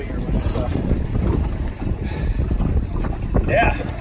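Steady wind noise buffeting the microphone on an open boat at sea, with a brief voice sound near the end.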